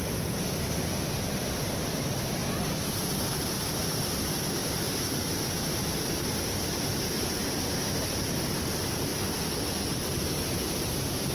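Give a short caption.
Steady rushing of a waterfall pouring into a river pool.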